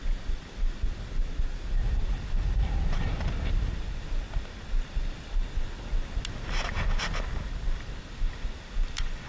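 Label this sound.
microphone noise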